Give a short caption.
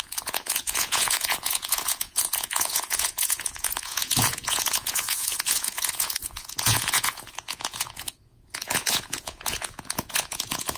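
Thin plastic bag of shredded paper filler being handled and torn open.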